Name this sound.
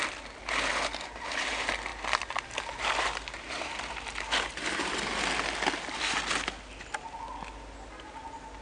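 rustling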